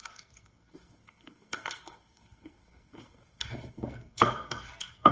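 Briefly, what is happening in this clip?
A wooden pestle pounding in a mortar, working a wet chilli, lime and fish-sauce mix.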